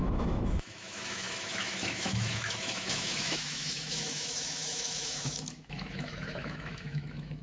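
A loud rush of breaking surf cuts off under a second in. Then a tap runs steadily into a washbasin over hands being washed, and stops about six seconds in, leaving faint small clicks and drips.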